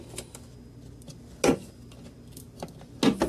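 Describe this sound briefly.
Cheap dollar-store hand-held can opener being cranked around a metal can lid.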